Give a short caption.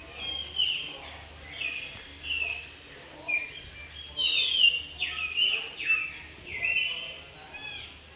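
Birds chirping.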